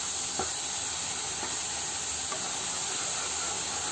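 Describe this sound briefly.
Grated tomato sizzling in hot oil in a frying pan with onions and peas. A spatula stirs and scrapes through it, making occasional light clicks.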